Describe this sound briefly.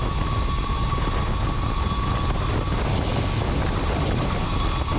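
Mosquito XET single-seat turbine helicopter in steady cruise flight, heard from inside its cockpit: constant loud rotor and engine noise with a steady high turbine whine over it.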